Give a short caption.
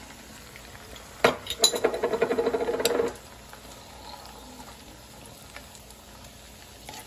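Beaten eggs frying in oil in a nonstick pan with a low, steady sizzle. A metal spoon stirs and scrapes them.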